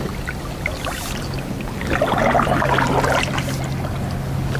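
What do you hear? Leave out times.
Kayak paddle strokes.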